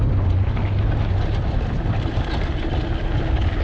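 Riding noise from a handlebar-mounted action camera on a mountain bike: wind buffeting the microphone in a steady low rumble, over knobby tyres rolling on a dry, loose dirt track with frequent small clicks and rattles.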